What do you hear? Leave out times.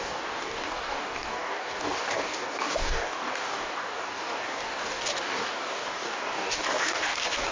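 River water rushing steadily.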